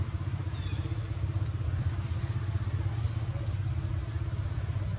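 An engine running steadily, a low even drone like a motorcycle idling, with a few faint short high chirps over it.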